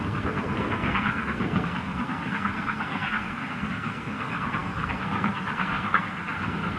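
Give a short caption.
LNER V2 2-6-2 steam locomotive working a passenger train, its exhaust a steady, fluctuating chuffing rush.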